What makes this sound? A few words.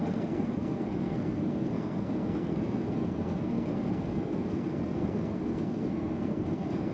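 jet airliner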